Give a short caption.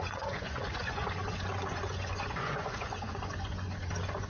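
Pink coolant pouring in a steady stream into the plastic coolant expansion tank of a Porsche 996 Turbo, topping up the cooling system during air bleeding. A steady low hum runs underneath.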